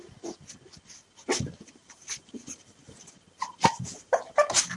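Three-day-old Rafeiro do Alentejo (Portuguese mastiff) puppies whimpering and squeaking in short cries, sparse at first and then coming quickly one after another in the second half. The puppies are hungry, waiting for their milk.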